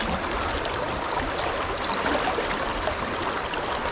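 Steady rush of flowing river current.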